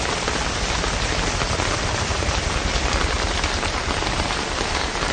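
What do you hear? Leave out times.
Steady rain falling on wet pavement and puddles, an even hiss of drops.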